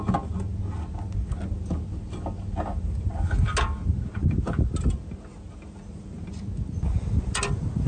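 A cone air filter being handled and pushed into a plastic airbox: scattered clicks, knocks and brief rubbing sounds, the sharpest click near the end, over a steady low rumble.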